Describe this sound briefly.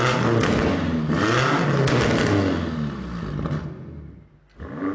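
BMW F90 M5's S63 twin-turbo V8 exhaust being revved repeatedly while stationary, the pitch rising and falling with each rev.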